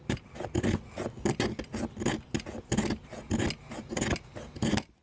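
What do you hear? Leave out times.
Knife blade scraping a fatwood stick in quick, repeated short strokes to rasp off fine resinous Maya dust.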